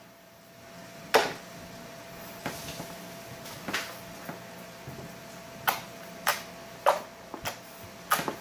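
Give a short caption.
Slime being squeezed, stretched and poked on a tabletop: irregular sharp clicks and pops with a few louder soft thumps, over a faint steady hum.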